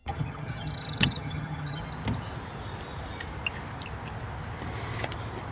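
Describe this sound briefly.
A few sharp knocks of a plastic hose fitting and wire-reinforced hose being handled on a truck's plastic bedliner tailgate.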